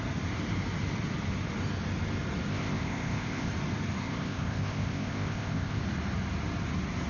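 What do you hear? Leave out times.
Textile-waste recycling line (openers, cleaners and carding rolls, 1300 mm wide) running with a steady, deep mechanical rumble and a faint hum.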